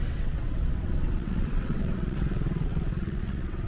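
Street traffic, with a motorbike engine running close by and swelling in the middle as it passes.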